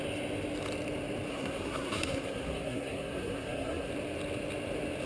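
Kawasaki KFX700 ATV's V-twin engine with a Muzzy Super Pro exhaust running steadily off in the distance, faint and at an even pitch.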